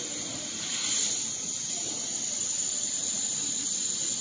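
Gas-oxygen burner flames on an ampoule sealing machine, hissing steadily. The hiss swells about a second in as the flame is turned up, because it is not yet hot enough to pull the ampoule tips off.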